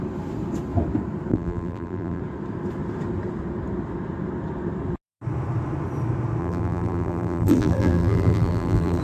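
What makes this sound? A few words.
train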